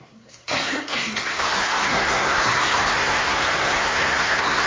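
Audience applauding, starting suddenly a little under a second in and going on loud and steady.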